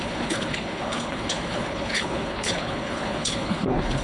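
Light, scattered clicks of chopsticks against a bowl while eating noodles, with a louder thump near the end.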